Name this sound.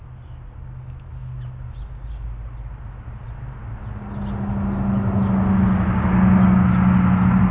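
motor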